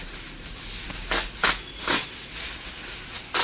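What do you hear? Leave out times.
Bundle of dry straw rustling and crackling as it is carried and handled, in irregular crunchy clicks.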